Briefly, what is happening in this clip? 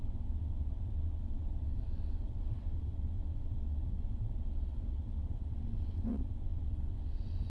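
A steady low rumble throughout.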